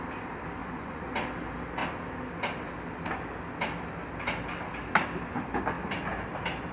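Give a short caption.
Diesel machinery running steadily.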